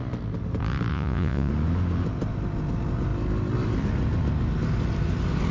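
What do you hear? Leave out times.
Motocross dirt bike engine revving up and down as it is ridden, its pitch climbing and dropping repeatedly with throttle and gear changes.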